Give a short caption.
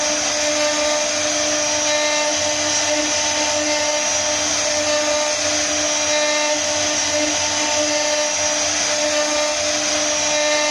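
CNC router spindle running with a steady whine while its bit carves a relief into a wooden panel, with the noise of the cut over it.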